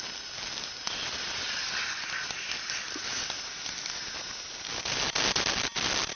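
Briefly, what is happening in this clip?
A pad wiping vinegar-and-steel-wool stain onto carved kauri pine.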